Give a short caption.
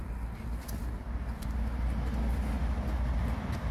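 Outdoor ambience.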